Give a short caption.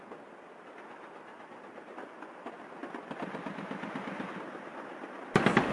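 Sustained automatic machine-gun fire in long, rapid bursts.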